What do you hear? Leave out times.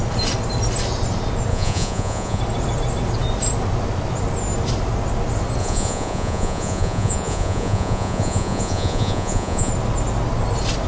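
Steady low background noise, with faint, short bird chirps scattered through it.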